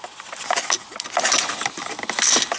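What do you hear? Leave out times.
Hands working plastic console trim and wiring harness connectors.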